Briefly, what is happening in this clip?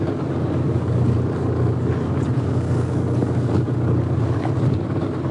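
Boat engine running steadily with a low, even hum, under a hiss of wind and water.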